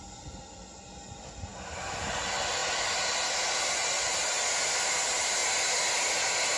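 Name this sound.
steam locomotive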